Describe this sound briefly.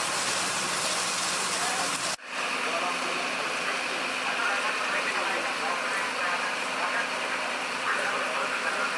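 Fire-ground noise: a fire engine's engine running steadily to drive its pump, with hissing from water spray and steam on the burning roof.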